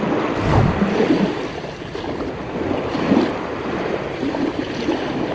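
Small sea waves washing onto a shingle beach: a steady rushing wash with gentle swells in level.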